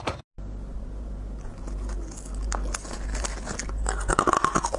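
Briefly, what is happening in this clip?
Crunching and chewing of carbonated white ice close to the microphone.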